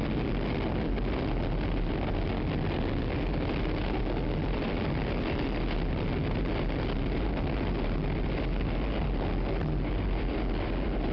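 New York City subway train running at speed through a tunnel, heard from inside the car: a loud, steady rumble and roar of wheels on rails.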